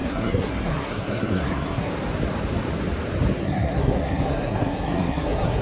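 Ocean surf breaking and washing in over a shallow sandy beach, a steady rush of water, with wind on the microphone.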